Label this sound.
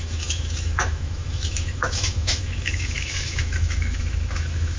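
squeeze bottle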